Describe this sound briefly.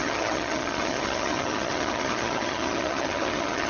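Flowing stream water rushing steadily over rocks, with a faint high-pitched shrill that swells and fades several times.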